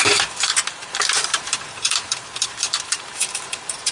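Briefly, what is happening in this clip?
Plastic housing of a Mr. Heater Buddy propane heater being handled and reassembled by hand: irregular clicks, knocks and rattles in short clusters with quiet gaps between.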